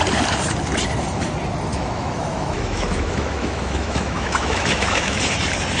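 A hooked coho salmon splashing in shallow river water as it is slid up onto the gravel bank. Steady low rumble of water and handling throughout, with a few faint knocks.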